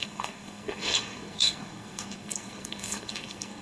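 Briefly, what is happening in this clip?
Close-miked eating sounds.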